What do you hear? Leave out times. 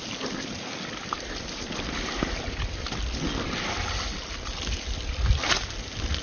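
Water trickling and pouring steadily, with four sharp knocks spread through it.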